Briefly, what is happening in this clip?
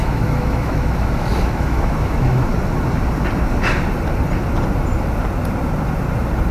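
Steady low rumble and hiss from a DBPOWER N5 action camera's built-in microphone as it is carried along a street at night.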